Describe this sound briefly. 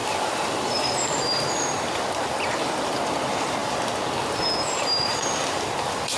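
Domestic hens clucking softly as they forage, over a steady outdoor hum.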